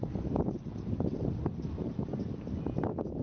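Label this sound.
wind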